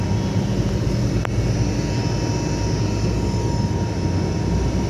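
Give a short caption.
Steady low rumble of a moving bus's engine and road noise heard inside the passenger cabin, with a faint steady whine and a few light clicks.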